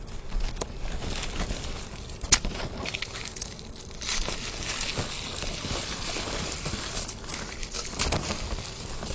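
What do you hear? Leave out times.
A block of reformed gym chalk mixed with charcoal and confetti being crushed and crumbled by hand, giving a continuous crackling crunch. Many sharp snaps come through as the crumbled chunks and confetti pieces break and shift.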